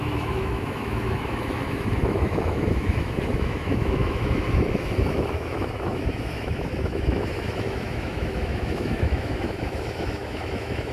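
Diesel engines of a dump truck and a Caterpillar excavator running steadily, with wind buffeting the microphone. A single brief knock comes about seven seconds in.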